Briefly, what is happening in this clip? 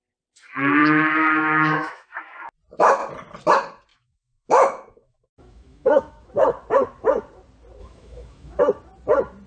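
A run of animal calls.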